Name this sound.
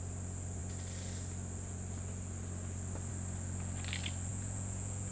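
insects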